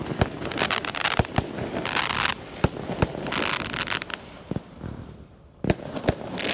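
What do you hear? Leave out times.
Fireworks going off.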